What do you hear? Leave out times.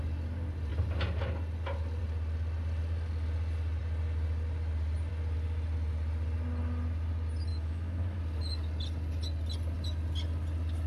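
Caterpillar 320CL hydraulic excavator's diesel engine running steadily under digging load, with short squeaks and a few clanks from the working arm and bucket.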